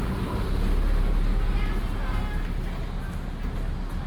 Nanxing St., Beipu Township, 新竹縣 - In the shop street
In the shop street, Tourists, The store is finishing the cleaning, Binaural recordings, Sony PCM D100+ Soundman OKM II
24 September 2017, 18:41